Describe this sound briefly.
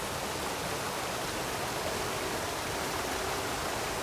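Rain-swollen creek rushing over rocks in a steady, even roar of water.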